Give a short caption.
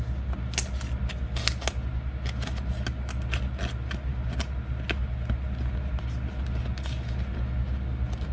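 Glossy football trading cards being flicked through by hand, their edges sliding and snapping against one another in irregular light clicks, over a steady low hum.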